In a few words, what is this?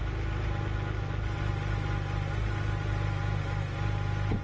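car engine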